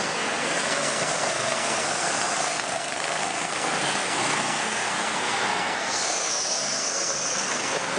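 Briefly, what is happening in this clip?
Go-kart engine running hard, its pitch rising slowly and falling again several times as it accelerates out of the corners and backs off into the next.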